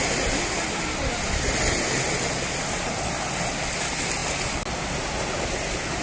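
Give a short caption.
Steady rushing wash of small waves breaking on a sandy shore, with indistinct voices of people on the beach.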